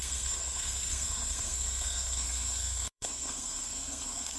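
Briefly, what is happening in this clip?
Steady high-pitched insect drone.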